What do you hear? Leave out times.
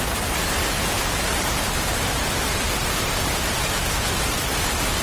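Steady, dense hiss of heavy rain falling, with no thunder.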